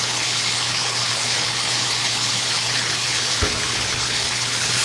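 Eggplant and pork belly stir-fry sizzling steadily in a frying pan, over a low steady hum. A single knock about three and a half seconds in.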